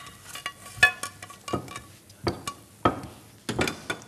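A spatula clinking and knocking against a plate and frying pans: a string of sharp clinks, about a dozen. The first, right at the start, is the loudest and rings briefly.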